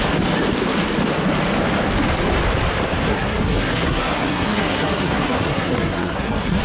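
Small lake waves lapping and splashing against a flat rock shoreline, with wind buffeting the microphone.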